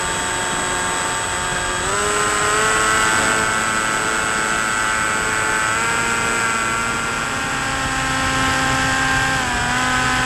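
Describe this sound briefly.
Electric motor and propeller of a small RC plane, heard from its onboard camera.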